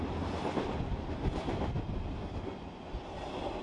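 Intermodal freight train's cars rolling along the track: a steady rolling rumble with scattered knocks from the wheels.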